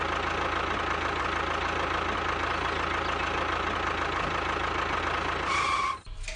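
Tractor engine idling steadily with a knocking chug; it cuts off suddenly about five and a half seconds in.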